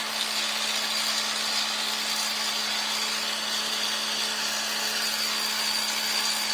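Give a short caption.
Truck-mounted borewell drilling rig running.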